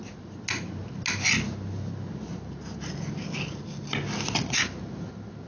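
Kitchen knife slicing a tomato, the blade clicking against the ceramic plate beneath: a few sharp taps in the first second and a half, then a quick cluster of taps about four seconds in.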